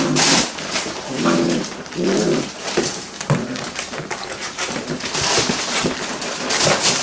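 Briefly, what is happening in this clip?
Six-week-old Greater Swiss Mountain Dog puppies play-fighting.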